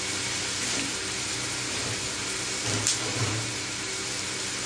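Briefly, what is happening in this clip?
Chopped onions sizzling steadily in hot oil in a frying pan. A steel spoon scrapes and clicks against the pan as they are stirred.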